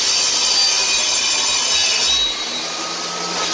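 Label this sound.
table saw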